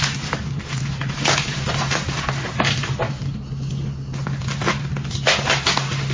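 Plastic bubble-wrap packaging crinkling and crackling in irregular bursts as it is handled and torn open by hand. A faint steady low hum runs underneath.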